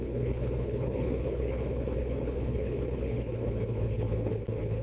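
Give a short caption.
Single piston engine and propeller of a Robin light aircraft, heard inside the cockpit, running in a steady drone while the plane descends towards the runway.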